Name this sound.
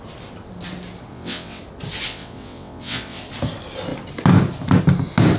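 wooden box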